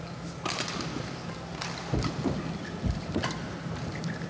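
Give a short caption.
Badminton rally.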